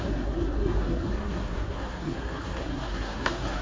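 Steady rush of wind and water as a catamaran moves through the sea, with wind on the microphone. A single sharp click about three seconds in.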